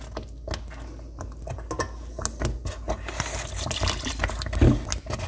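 Thick cornmeal porridge being stirred hard with a spoon in a metal pot to work out the lumps: wet slopping and squelching with irregular clicks of the spoon against the pot. A louder knock comes about four and a half seconds in.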